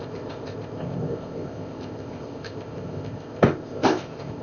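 A knife prying at the glued plastic casing of a small handheld heat sealer: faint scratching, then a sharp plastic snap about three and a half seconds in as the cover comes loose, followed at once by a louder knock of pieces set down on a wooden table.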